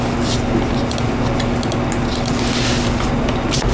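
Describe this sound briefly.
Trading cards being handled: faint light clicks and a brief sliding rustle as the cards are flipped.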